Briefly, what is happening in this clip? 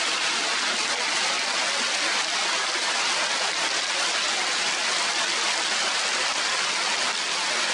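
Steady rain falling on forest trees and leaves, an even continuous hiss.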